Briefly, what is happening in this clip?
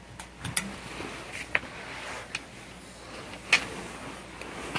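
Plastic clothes hangers clicking on a wire closet rod and jackets rustling as they are pushed aside along the rail.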